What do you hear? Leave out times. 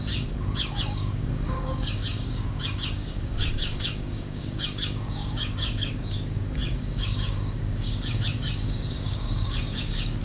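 Redstart nestlings begging.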